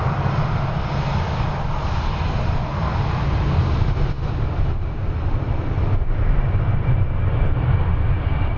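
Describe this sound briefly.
Boeing 737's turbofan engines running at taxi power, a steady jet rumble with a thin whine that slowly falls in pitch.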